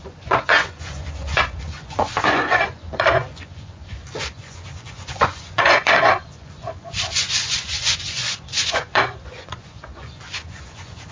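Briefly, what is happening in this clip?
A long metal rolling pin rolling and sliding over a thin sheet of dough on a floured tabletop: irregular soft rubbing and scraping strokes.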